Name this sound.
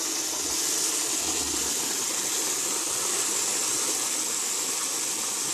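running water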